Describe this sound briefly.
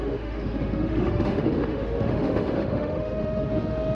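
Ride inside a moving vehicle.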